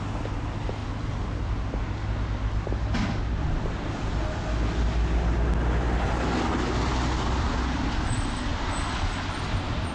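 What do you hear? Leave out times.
Road traffic on a wet street: a steady low rumble.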